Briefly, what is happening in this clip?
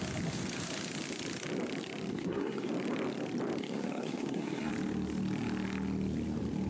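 Rental go-kart engines buzzing as the karts lap the track. Several engine notes overlap, their pitch rising and falling as the karts brake and accelerate through the corners.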